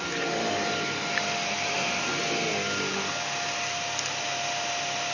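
Upright bagless vacuum cleaner running on carpet: a steady motor whine with a constant tone, the sound shifting slightly as the head is pushed back and forth, and a couple of light ticks.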